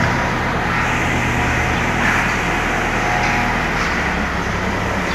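Compact tractor engine running steadily as it drives a feed-pushing sweeper attachment.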